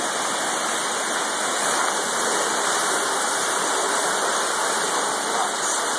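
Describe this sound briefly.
River at flood stage rushing in turbulent, churning water beneath a wooden trestle: a loud, steady rushing noise.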